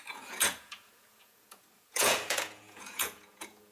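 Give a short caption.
Homemade murrini chopper's blades snapping through a small glass rod.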